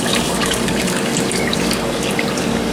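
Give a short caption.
Cooled brine poured from a pot into a plastic tub over a raw deer roast.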